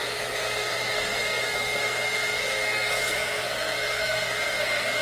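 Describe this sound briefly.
Small heat gun blowing steadily.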